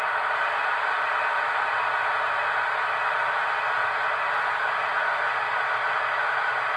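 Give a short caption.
Märklin HO model electric locomotives, an SBB Re 460 and a BLS Re 465 fitted with ESU sound decoders, running slowly side by side: a steady hiss of electric-locomotive running sound from their small loudspeakers, with little bass.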